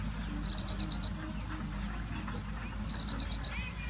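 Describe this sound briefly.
Outdoor nature ambience of insects and birds.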